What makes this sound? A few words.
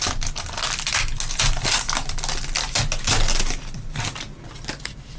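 foil wrapper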